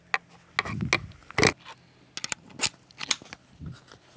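A series of sharp metal-and-plastic clicks and clacks from a foam cannon and a pressure washer gun's stainless quick-connect fitting being handled and fitted together. There are about eight separate clicks with quiet between them, the loudest about one and a half seconds in.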